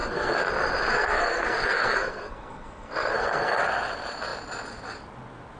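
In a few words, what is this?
scraping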